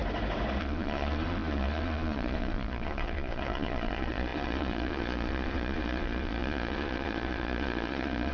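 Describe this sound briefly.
Citroën C15 diesel engine cold-started at about −18 °C after standing two days with the glow plugs heated.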